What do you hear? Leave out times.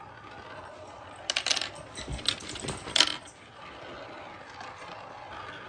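Marbles rolling down a plastic marble-run track: a steady rolling rattle broken by sharp clicks as they strike the plastic pieces.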